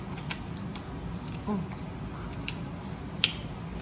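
Eating mussels from the shell: a few sharp, isolated clicks and mouth smacks, with a brief murmur about one and a half seconds in, over a steady low hum.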